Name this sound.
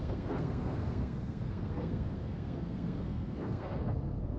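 paramotor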